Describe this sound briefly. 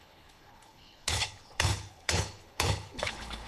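A heavy meat cleaver chops through pig's trotters, bone and all, on a thick wooden chopping board.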